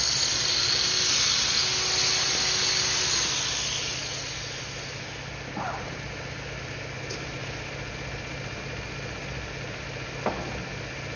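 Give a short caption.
Angle grinder fitted with a sanding disc running at a high whine and rasping across the surface of a pine slab.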